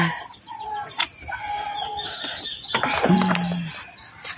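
Chickens clucking and calling in the background, over a high insect chirp that repeats about four times a second.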